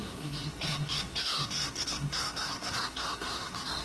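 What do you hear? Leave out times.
Dry-erase marker writing on a whiteboard.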